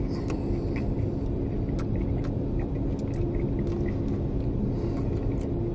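Steady low rumble and hum of a car running, heard inside its cabin, with a few faint clicks of someone chewing French fries.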